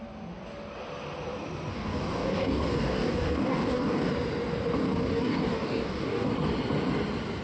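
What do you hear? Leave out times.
JR West 223 series 2500 electric train pulling into the platform: wheels clacking over rail joints, with a motor whine that falls in pitch as the train slows to stop.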